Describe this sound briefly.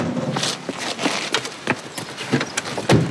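A run of sharp knocks and clicks.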